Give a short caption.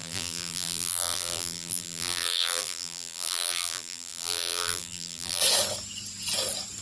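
Hand-milking a cow into a steel tumbler.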